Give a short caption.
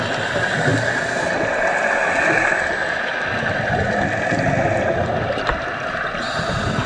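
Underwater sound of scuba divers breathing through their regulators: exhaled air bubbling and gurgling in a steady, uneven wash.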